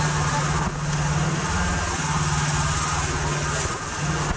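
Small petrol engine of lawn equipment running steadily at high speed, dipping briefly about half a second in and dropping off near the end.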